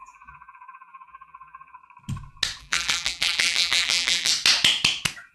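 Hands clapping in a quick, loud run of sharp claps, about seven a second, starting a little over one and a half seconds in and lasting about three seconds. Before it there is a faint, wavering high hum.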